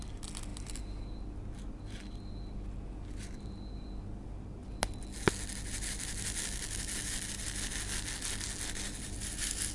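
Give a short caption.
Black round diamond-painting drills poured from a small plastic pot into a plastic sorting tray with a brief rattle.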